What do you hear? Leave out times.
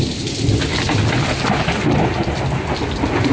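Heavy rain falling steadily, with thunder.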